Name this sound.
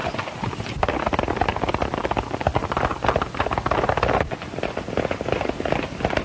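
horse hooves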